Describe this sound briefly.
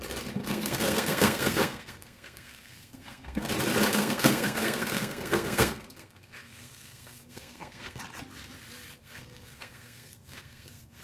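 Wet, soapy foam scrub sponge with a scouring pad being squeezed by hand in a basin of water.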